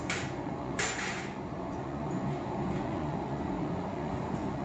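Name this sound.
hammer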